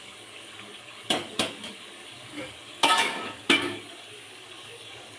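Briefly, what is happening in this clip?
Metal utensils knocking and clinking against cooking pots.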